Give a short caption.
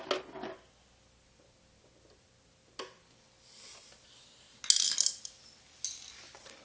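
Metal screwdrivers clinking and scraping against a plastic toy tricycle and a tile floor: scattered light clicks.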